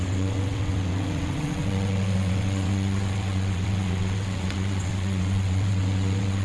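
Steady low machine hum with several fixed tones stacked above it, its pitch unchanging throughout, over a faint hiss. A single light click about two-thirds of the way through.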